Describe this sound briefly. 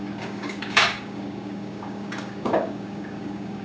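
Steady electrical hum of a reef aquarium's running equipment, such as its pumps and powerheads.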